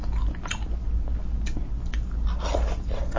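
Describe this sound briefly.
Close-miked eating sounds of malatang: wet chewing and biting of noodles and tofu skin, with many irregular smacking clicks.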